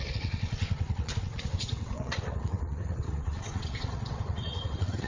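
A motor vehicle's engine idling close by, a steady rapid low throb.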